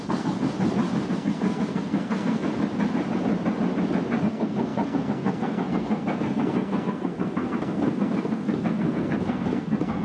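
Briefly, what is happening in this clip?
Two steam locomotives, BR Standard Class 5 4-6-0 No. 73082 'Camelot' and GWR Modified Hall 4-6-0 No. 6989 'Wightwick Hall', starting away together under power, their rapid exhaust beats overlapping.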